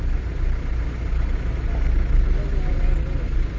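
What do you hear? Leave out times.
Safari vehicle's engine running as it drives on, a steady low rumble.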